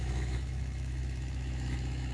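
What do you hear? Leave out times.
Dump truck's diesel engine running steadily.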